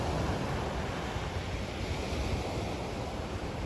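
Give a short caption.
Sea waves breaking and washing up a sandy, rocky shore.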